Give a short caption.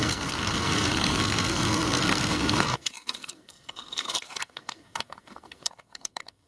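Metal lathe running steadily while turning aluminium bar into small rivets, a loud machine drone with several held tones.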